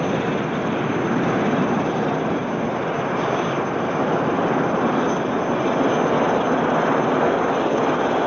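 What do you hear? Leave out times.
Formation of nine BAE Hawk T1 jets, each with a single Adour turbofan, flying past.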